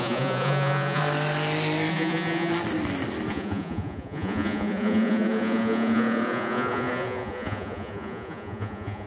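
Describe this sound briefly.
Vintage over-2-litre sports racing car engine at full throttle.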